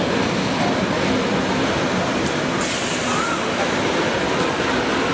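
Heritage Tait electric multiple unit's wooden carriages rolling slowly past along a platform: a steady rumble of wheels and running gear, with a short burst of hiss about two and a half seconds in.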